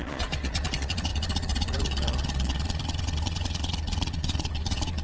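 1952 International Harvester TD-9 crawler's four-cylinder engine catching in its gasoline start mode, with compression relieved and partly choked in the cold, then running with a fast, even beat. This is the gasoline warm-up stage before switching over to diesel.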